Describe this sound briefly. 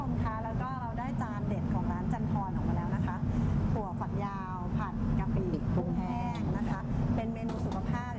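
Voices talking over a steady low machine rumble in a commercial kitchen.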